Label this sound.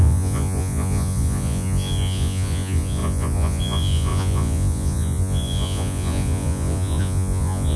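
chicken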